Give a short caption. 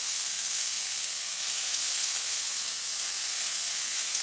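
A steady, loud hiss that starts abruptly and holds level throughout, with no clear source.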